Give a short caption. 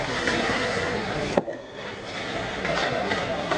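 Ice hockey play near the net: skates scraping and carving on the ice, with sticks clattering in a steady din of small clicks.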